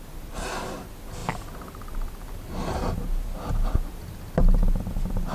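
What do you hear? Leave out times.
Handling of a smartphone in a phone clamp mount: three short rustling scrapes and a few light clicks.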